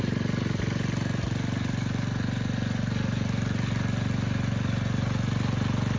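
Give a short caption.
Small single-cylinder petrol engine of a walk-behind rotary tiller running steadily as its tines churn through the soil.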